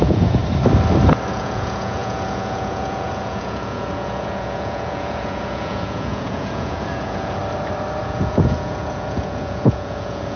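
Scania R400 crane truck's engine idling steadily, with a few constant whining tones over the hum. Wind buffets the microphone for about the first second, and two short knocks come near the end.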